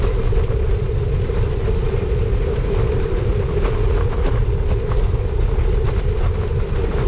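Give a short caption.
Bicycle riding along a tarmac cycle path: wind buffeting the bike-mounted microphone and tyre rumble, with scattered clicks and rattles from the bike going over bumps.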